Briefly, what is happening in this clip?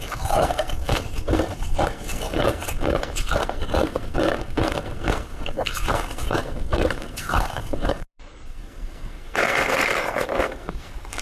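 Hard, clear ice cubes being bitten and chewed close to the microphone: dense, irregular crunching and cracking.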